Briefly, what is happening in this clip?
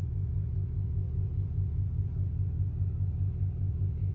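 A ship's engine running under way with a steady low drone.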